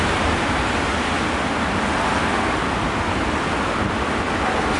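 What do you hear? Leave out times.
Storm-driven sea, heavy surf breaking and washing over rocks in a steady, unbroken wash, with strong wind rumbling on the microphone.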